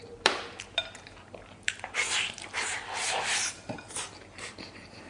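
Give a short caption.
Close-miked eating of gelatinous braised pig trotter with rice: wet chewing, lip smacking and sucking, in several louder bursts, with chopsticks clicking against a ceramic bowl.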